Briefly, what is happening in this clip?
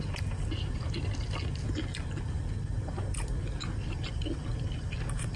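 A person chewing a mouthful of a soft flour-tortilla breakfast burrito with egg, beef and kale, with scattered small clicks of the mouth, over a steady low background rumble.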